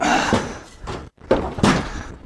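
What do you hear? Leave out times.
Clanks, knocks and scraping from handling a dismantled Kenmore washing machine's steel frame and long transmission shaft.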